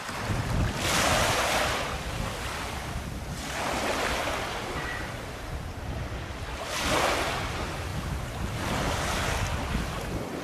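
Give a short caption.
Small, gentle sea waves lapping and washing up on a sandy beach.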